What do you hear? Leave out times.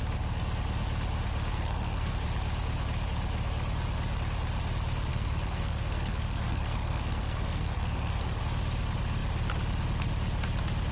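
A vehicle engine running steadily, a constant low rumble with a thin high whine above it that does not change throughout.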